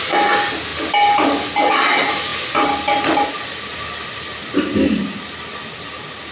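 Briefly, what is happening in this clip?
Flat metal spatula stirring and scraping onion-tomato masala in a pressure cooker, each stroke clinking against the metal pot, over a steady sizzle of frying.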